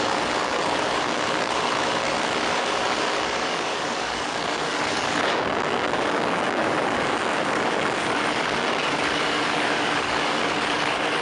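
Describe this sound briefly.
Engine and propeller of an open ultralight aircraft running steadily in flight, heard from the open seat under heavy wind rush.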